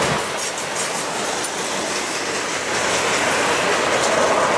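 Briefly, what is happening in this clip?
Freight train of covered grain hopper cars rolling past close by: steady noise of steel wheels on rail with a running clickety-clack of wheels over the rail joints.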